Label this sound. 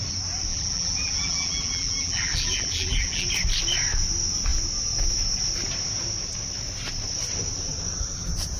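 insects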